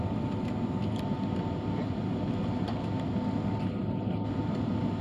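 Steady cabin noise of a Boeing 767-300ER taxiing, heard from a seat over the wing: a low rumble from its Rolls-Royce RB211 engines and air systems, with a steady whine running through it.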